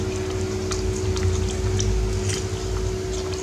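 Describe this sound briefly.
Baby macaque picking at and chewing boiled corn on the cob: scattered small clicks and crunches over a steady low hum.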